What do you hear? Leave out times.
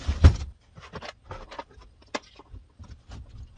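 Irregular knocks, clicks and rattles of cordless power tools being picked up and handled, with footsteps.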